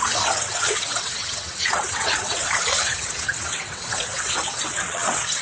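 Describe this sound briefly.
Wooden oars dipping and pulling through calm water.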